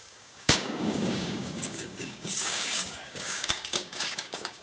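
A single precision rifle shot about a second in, its report carrying on across the range for a couple of seconds, followed by a few sharp clicks near the end.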